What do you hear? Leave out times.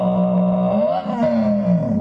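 A man's mouth imitation of a 1968 Chevrolet V8 with Pro Comp cam, Hooker headers and a Holley four-barrel carburetor, voiced into stacked plastic buckets.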